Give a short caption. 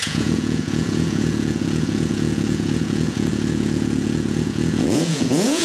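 Yamaha FZ6's 600 cc inline-four through an Arrow cat-replacement tube and slip-on silencers.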